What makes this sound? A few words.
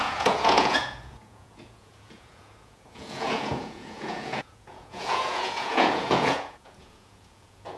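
pencil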